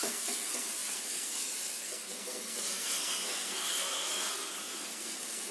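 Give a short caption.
Handheld whiteboard eraser wiping marker off a whiteboard: a steady rubbing hiss.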